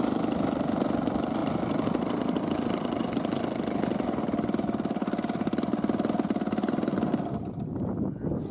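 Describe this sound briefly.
Radio-controlled model airplane's engine and propeller running at low throttle as the plane taxis, growing louder as it comes closer.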